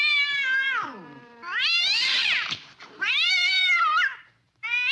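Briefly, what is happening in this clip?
Cats yowling in a fight.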